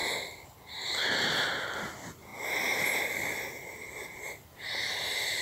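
A person breathing close to the microphone: about four slow, slightly wheezy breaths with short pauses between.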